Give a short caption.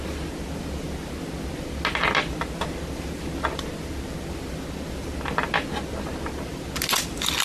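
Small clear plastic bags crinkling as they are handled and opened, in two long spells, with scattered light clicks and taps of small plastic pieces and a little cardboard box between them.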